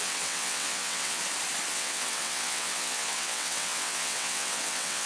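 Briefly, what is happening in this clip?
Spring-fed water pouring and splashing over rocks in a small cascade, a steady rush of water.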